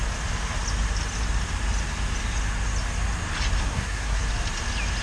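Wind buffeting the microphone, a constant low rumble that rises and falls, with a few faint bird chirps near the end.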